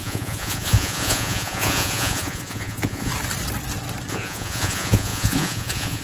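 Plastic bag crinkling and rustling as squid are dropped into it and it is bunched shut, over the steady low hum of a boat engine.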